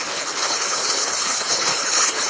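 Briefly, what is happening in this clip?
Ground firework fountain hissing steadily as it sprays sparks.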